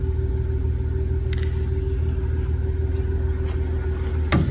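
Pickup truck engine idling steadily, a low rumble with a constant hum heard from inside the cab. A few sharp clicks come near the end.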